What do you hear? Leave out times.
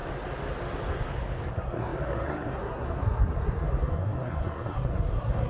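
Alsthom diesel-electric locomotive, re-engined with an MTU diesel, rumbling as it draws slowly into the station, growing louder as it comes closer.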